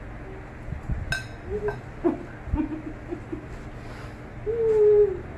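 A person's voice humming: a few short, soft hums, then one longer hum near the end that drops a little in pitch at its close. A sharp click comes about a second in.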